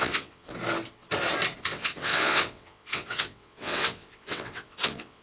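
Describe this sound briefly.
Metal hard-drive sleds being slid into a Compaq ProLiant 3000 server's drive bays, with a run of sharp clicks and clacks as they seat and latch.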